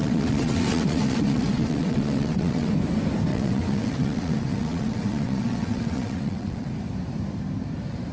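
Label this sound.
train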